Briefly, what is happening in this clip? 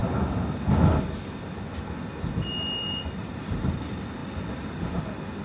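BN coastal tram running on its rails, a steady rumble of wheels and running gear.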